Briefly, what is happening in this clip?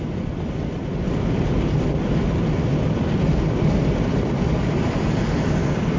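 A car cruising at motorway speed, heard from inside the cabin: steady tyre and wind noise over a low drone.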